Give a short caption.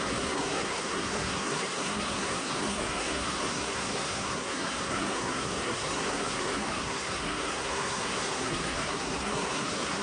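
Steady rush of whitewater churning down a concrete artificial slalom course.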